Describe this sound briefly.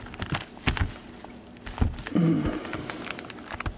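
Foil wrappers of trading-card packs crinkling and rustling as gloved hands handle the stack, in short intermittent bursts with small clicks.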